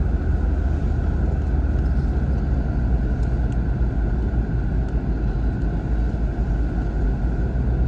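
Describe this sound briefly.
Land Rover Discovery Td5 driving.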